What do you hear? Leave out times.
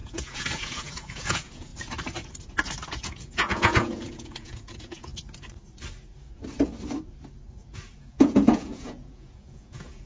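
Laundry detergent and powders being poured into a top-loading washer's stainless steel drum, with irregular knocks and clinks of the bottles and containers.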